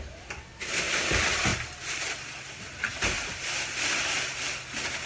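Groceries being handled and set down during unpacking: rustling of bags and packaging with a couple of soft thumps, over a faint steady hum.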